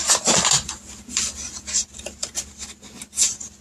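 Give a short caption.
Paper handling: cash bills and paper savings envelopes being opened and rustled, an irregular run of short crinkles and clicks.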